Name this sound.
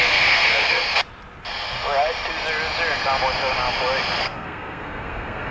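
jet engine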